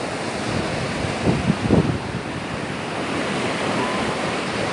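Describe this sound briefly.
Sea surf breaking and washing up a sandy beach in a steady rush, with wind buffeting the microphone in irregular gusts.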